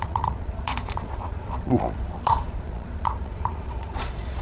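Plastic case of a Tracker Lithium 12Ah LiFePO4 battery being cracked open by hand: a run of sharp, irregular cracks and clicks as the case seam gives, the loudest about a second in and again about two and a half seconds in.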